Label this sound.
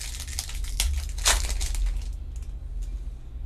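trading cards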